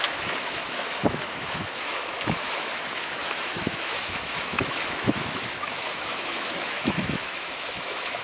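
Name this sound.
wind and water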